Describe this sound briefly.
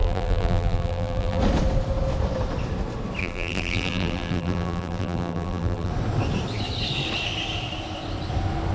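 Electric go-kart driven at speed: the motor's whine rises and falls in pitch as it accelerates and brakes, over a steady rumble of the tyres on the smooth concrete floor. Several short, high tyre squeals come through the corners.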